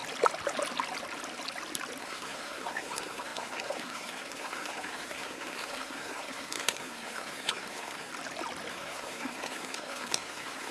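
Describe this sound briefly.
Shallow stream trickling steadily over stones, with a few short sharp clicks scattered through it.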